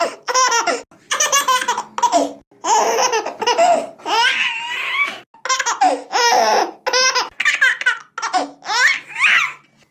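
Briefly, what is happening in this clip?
A baby laughing in a long run of short, high-pitched bursts of giggles, broken by brief pauses.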